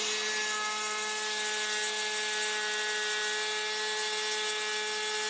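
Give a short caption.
CNC router cutting through a wooden board.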